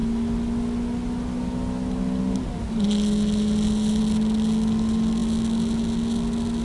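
A steady pitched hum with a few overtones, slowly drifting in pitch. It breaks and dips briefly about two and a half seconds in, then holds steady again while a hiss joins it.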